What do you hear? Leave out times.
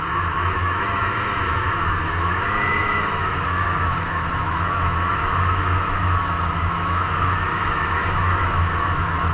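Snowmobile engine running steadily under way as the sled travels along a snowy trail, its pitch wavering slightly up and down.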